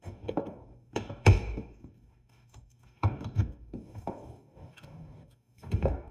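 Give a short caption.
Hands fitting a metal flywheel back onto a chainsaw crankshaft on a workbench: a string of separate knocks and clunks of metal parts being handled, with some rubbing.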